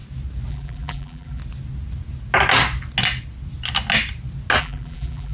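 A few sharp clicks and taps of small plastic craft items handled and set down on a hard craft mat: ink stamp pads being picked up and put away. The loudest click comes a little under two and a half seconds in.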